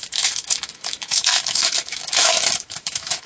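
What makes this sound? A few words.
card pack wrapper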